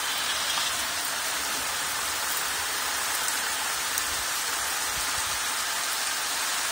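Steady rain falling: an even hiss of drops on surfaces, with no breaks.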